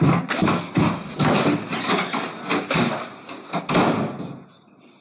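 A run of loud knocks and thumps, about eight in close succession, dying away about four seconds in.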